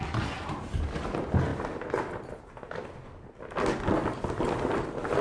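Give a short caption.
Nylon roll-top dry bag rustling and rubbing as it is opened and handled, with a few soft thumps as gear is moved around on a wooden floor.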